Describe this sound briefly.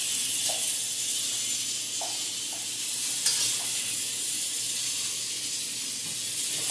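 Fork and chicken pieces clinking against a glass bowl and a metal platter as the pieces are moved across. There are three sharper clinks and a few light taps over a steady background hiss.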